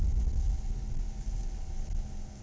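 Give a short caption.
A boat's engine running steadily under a loud, fluctuating low rumble, with scattered clicks and knocks throughout.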